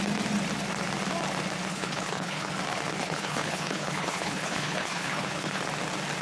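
Steady hiss of water with many small scattered ticks, over a faint steady low hum of an idling Jeep engine.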